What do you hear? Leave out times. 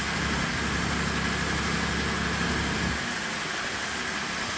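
Allis-Chalmers D19 tractor engine running.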